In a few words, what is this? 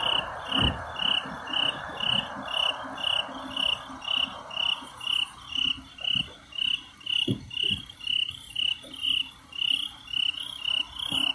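cricket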